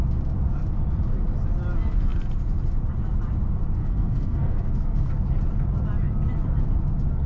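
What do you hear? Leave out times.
Steady drone of a Volvo B9TL double-decker bus cruising at an even speed, heard from inside the cabin: engine and road noise with no gear changes or sudden events.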